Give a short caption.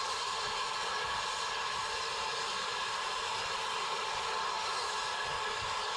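GWR King class 4-6-0 No. 6023 King Edward II standing with its safety valves blowing off: a loud, steady hiss of escaping steam with a whistling tone in it. This is the sign that the boiler is at full working pressure.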